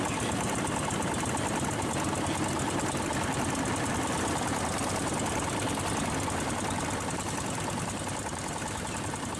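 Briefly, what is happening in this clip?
Long-tail boat engine running steadily under way, with a rapid, even knocking beat.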